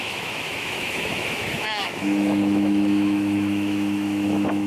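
Water rushing and churning along a large cargo ship's hull as it ploughs into the shallows, with wind on the microphone. About two seconds in, a ship's horn sounds one steady, deep, chord-like blast lasting about three seconds.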